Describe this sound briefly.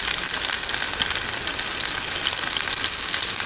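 Sirloin steaks searing in a hot frying pan: a steady sizzle with scattered spits and crackles.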